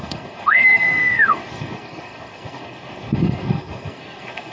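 A falconer's recall whistle blown once, about half a second in: it slides up, holds one steady high pitch for under a second, then drops away, calling the hawk back to the glove.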